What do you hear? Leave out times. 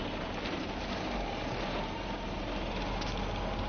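Auto-rickshaw's small engine running steadily as it drives along a road, heard from inside the open cab.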